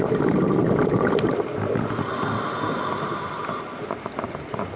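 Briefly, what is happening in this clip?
Scuba diver breathing through a regulator underwater: a rush of exhaled bubbles.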